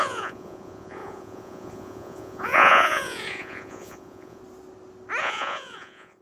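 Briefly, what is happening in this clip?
Newborn baby crying.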